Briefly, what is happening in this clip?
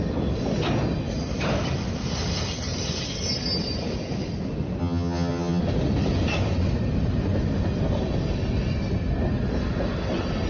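CSX freight train's tank cars rolling past at close range.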